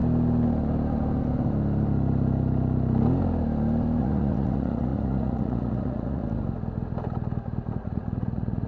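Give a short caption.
BMW R1200GS boxer-twin engine running at low speed, its pitch dipping and rising a few times as the throttle is eased and opened.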